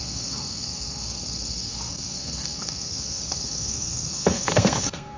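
Steady, high-pitched chorus of insects, cutting off suddenly about five seconds in. A few short knocks or scuffs come just before it stops.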